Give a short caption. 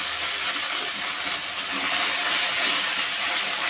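Onion and ground garlic, ginger and cumin paste sizzling steadily in hot oil in a metal kadai, stirred with a metal spatula, with a few sharp clicks of the spatula against the pan. The spice paste is being lightly fried.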